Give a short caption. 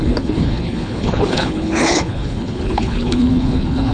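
Wind rumbling on a body-worn camera's microphone.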